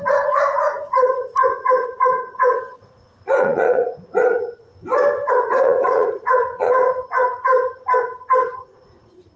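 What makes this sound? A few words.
dog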